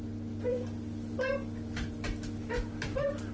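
A dog giving four short, high whines, with light clicks of its claws on a tiled floor between them.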